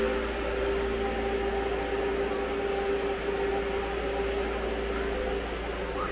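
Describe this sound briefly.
City buses idling at a stop.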